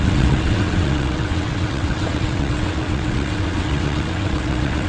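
Chinook helicopter's twin turboshaft engines and tandem rotors running, a steady mechanical hum with a constant tone under a noisy rush.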